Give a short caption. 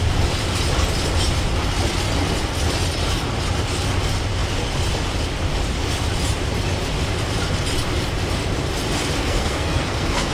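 Open coal wagons of a freight train rolling past at steady speed: continuous low wheel rumble with frequent clanks and rattles from the wagons and wheels over the rail joints.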